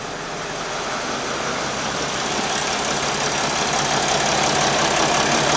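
Mercedes Sprinter's 3.0-litre V6 diesel idling steadily, growing gradually louder, with a new cylinder-one injector fitted and coded. It runs smoothly, no longer misfiring.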